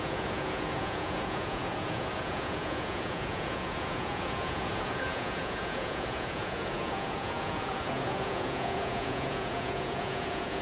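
Steady rushing of whitewater rapids on the Niagara River, water tumbling over rocks in a continuous even noise.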